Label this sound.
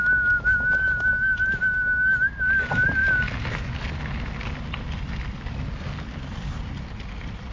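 whistling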